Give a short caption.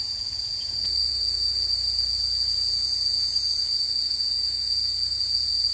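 Insects shrilling outdoors in one continuous high-pitched tone.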